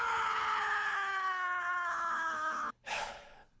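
A woman's long, anguished scream from a TV drama clip: one held cry, slowly falling in pitch, that cuts off abruptly about three seconds in. A short rush of breathy noise follows.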